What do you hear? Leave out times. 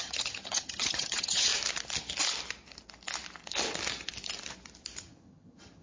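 Foil wrapper of an Upper Deck hockey card pack being torn open and crinkled by hand.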